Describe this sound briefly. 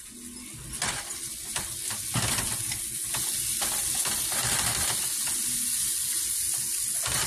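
Chicken sizzling in oil in a frying pan while a silicone spatula stirs it, with scattered light scrapes and taps.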